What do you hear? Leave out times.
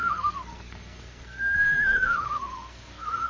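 Screech owl calls: four quavering whinnies, each falling in pitch.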